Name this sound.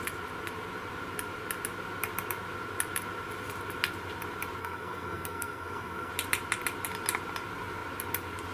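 crocodile clips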